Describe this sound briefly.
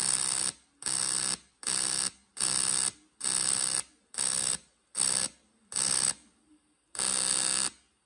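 TIG welding arc on a cast aluminium gearbox casing.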